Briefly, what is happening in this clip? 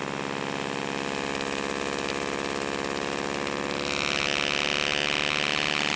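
Stearman biplane's radial engine running steadily at flying power, heard from out on the wing.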